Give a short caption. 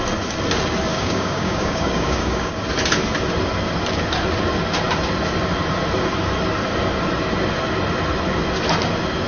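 Mysore bondas deep-frying in a kadai of hot oil: a steady sizzle, with a few sharp metal clinks as the slotted ladle lifts batches out.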